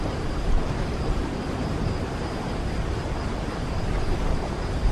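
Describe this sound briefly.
Waterfall.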